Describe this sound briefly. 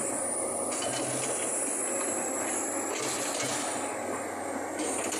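Komatsu PC200 hydraulic excavator working, its diesel engine and hydraulics running steadily as the arm moves and the machine travels on its steel crawler tracks. A high squeal rises and falls throughout, with occasional sharp clanks.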